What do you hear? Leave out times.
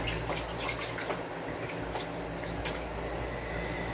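Water dripping and splashing lightly in a plastic basin as a foot is washed by hand, with a few small irregular splashes and drips.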